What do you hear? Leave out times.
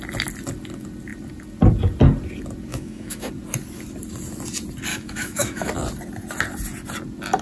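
Paper lid of a cup noodle cup peeled back with crinkling and tearing, with a few sharp knocks and clicks of the cup on a wooden table.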